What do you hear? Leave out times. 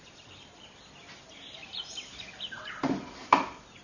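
Farmyard fowl calling.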